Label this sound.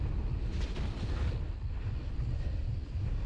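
wind noise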